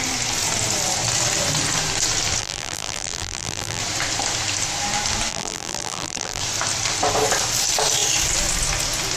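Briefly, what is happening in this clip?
Breaded chicken pieces shallow-frying in oil in a pan: a steady sizzle with small crackles and pops, and a few sharper clicks.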